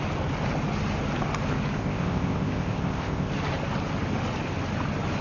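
A Westerly Centaur yacht's inboard engine running steadily, a low pulsing hum, as the boat motors along with its sails furled, with water washing past the hull and wind on the microphone.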